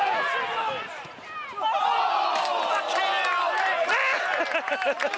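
Football crowd on the terraces shouting and yelling, many voices at once. There is a brief lull about one and a half seconds in, then the shouting picks up again.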